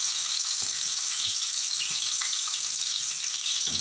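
Chopped onions and green chillies sizzling in hot oil in a wide metal pan, a steady frying hiss, with a light knock near the end.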